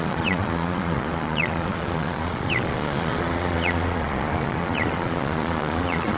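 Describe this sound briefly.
Steady city street traffic noise.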